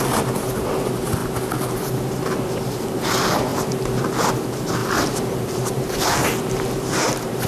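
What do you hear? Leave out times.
Laces being pulled and cinched through the eyelets of a leather lace-up boxing glove (FLY Superlace): a series of quick, irregularly spaced swishing pulls, over a faint steady hum.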